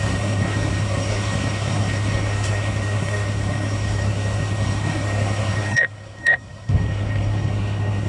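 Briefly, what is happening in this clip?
Branson 7845C tractor's diesel engine running at a steady, even drone while bush hogging.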